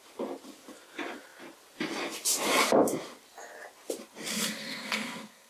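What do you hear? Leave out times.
Taped-together wooden staves knocking and clicking against one another and scraping on the workbench as the strip is rolled up into a cylinder.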